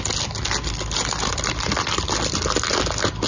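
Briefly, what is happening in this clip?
Foil Pokémon TCG booster pack being crinkled and torn open by hand, with dense, irregular crackling throughout.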